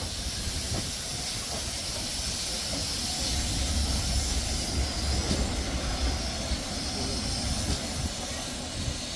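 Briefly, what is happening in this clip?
Steam hissing from a GWR 4575 class 2-6-2T tank locomotive over a low, steady rumble of the train.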